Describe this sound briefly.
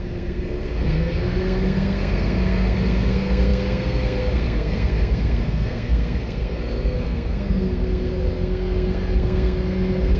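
Scania K230UB bus's five-cylinder diesel engine heard from inside the passenger saloon as the bus is driven hard. Over a heavy low rumble.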